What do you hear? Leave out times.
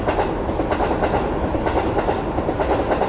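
A railway train running along the track.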